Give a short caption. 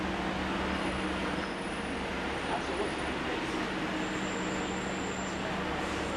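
Double-decker bus engine idling with a steady low hum, over street traffic noise.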